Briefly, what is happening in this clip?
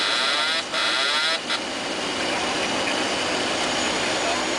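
Steady, loud flight-deck noise of a Boeing 737 on final approach: rushing air and jet engines.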